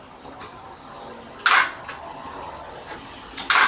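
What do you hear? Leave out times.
DSLR camera shutter firing.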